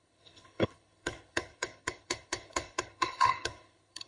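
About ten quick, evenly spaced clicks, roughly four a second, with a louder clatter near the end: a metal utensil knocking against a glass baking dish.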